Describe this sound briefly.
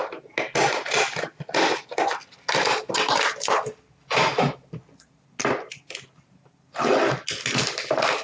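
Rustling, crinkling and tearing of a trading-card box and its packaging being opened by hand, in irregular bursts with short pauses.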